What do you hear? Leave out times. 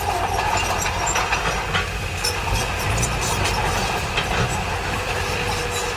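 Heavy diesel earthmoving machinery at work: a steady low engine drone.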